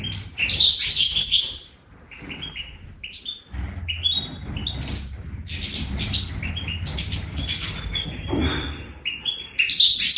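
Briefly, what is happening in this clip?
European goldfinch singing: repeated bursts of rapid twittering phrases with short pauses between them, over a faint low rumble at times.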